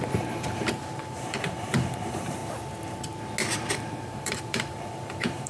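Scattered light clicks and taps, about half a dozen at irregular spacing, as a small metal stop is handled and set against a milling vise jaw, over a faint steady hum.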